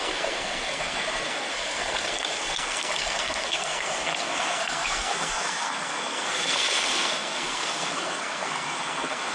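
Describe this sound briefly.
Shallow creek water running and trickling steadily.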